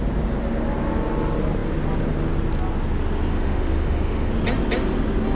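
Steady low outdoor rumble, with two short clicks about four and a half seconds in.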